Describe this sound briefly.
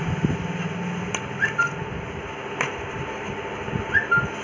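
Soft knocks and handling noise as a new paper speaker cone is set into a 15-inch speaker frame and pressed down onto its glued edge, over a steady background hum.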